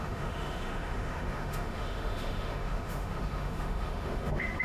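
Two quick mechanical clicks from the car's front door handle and latch as it is pulled open, near the end. Under them is a steady low rumble.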